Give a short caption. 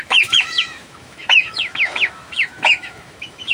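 Broiler chickens clucking and calling: dense runs of short, high calls come and go throughout.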